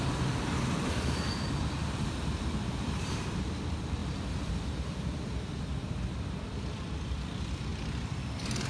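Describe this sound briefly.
Go-kart engine running loud close by.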